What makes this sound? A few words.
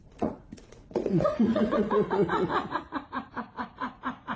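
laughter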